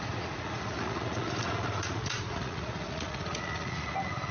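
A motorbike engine idling with a steady low hum, and two sharp clicks about two seconds in.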